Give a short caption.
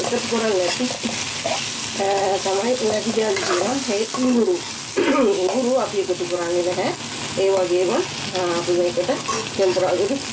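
Manioc (cassava) pieces sizzling in hot oil in a non-stick wok as a spatula stirs them and scrapes the pan, giving a steady hiss with repeated short, pitched scrapes.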